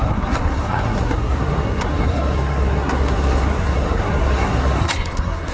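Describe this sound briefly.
Steady low rumble of road traffic.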